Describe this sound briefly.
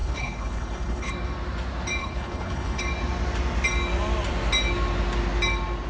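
Metrolink diesel locomotive hauling a train of bilevel commuter cars along the platform, its engine rumble growing louder as it passes close.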